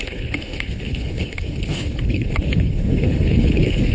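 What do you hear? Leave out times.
Wind rushing and buffeting over an action camera's microphone as it moves fast along a rough dirt trail, with scattered clicks and knocks.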